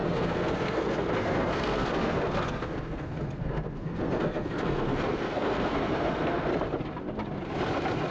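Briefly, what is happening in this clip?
Inside the cabin of a Nissan Juke on General Grabber AT2 all-terrain tyres driving fast over a rough field track: a loud rumble and rattle of tyres and suspension over bumpy ground, with the engine running steadily underneath.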